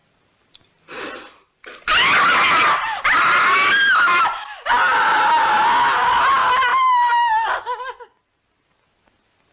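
A woman screaming: a short gasp about a second in, then two long, high screams from about two seconds, the second wavering and breaking off about eight seconds in.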